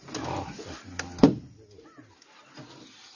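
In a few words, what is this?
knock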